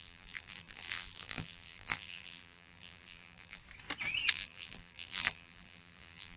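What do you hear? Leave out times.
Thin split-bamboo strips clicking and clattering against each other as they are woven by hand through a bamboo-slat lattice, in irregular sharp clicks and short clattering runs.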